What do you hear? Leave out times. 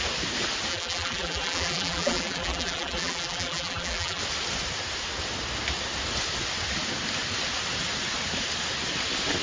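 Hail and heavy rain pouring down in a thunderstorm: a steady, dense hiss of falling water with a few louder ticks of stones striking.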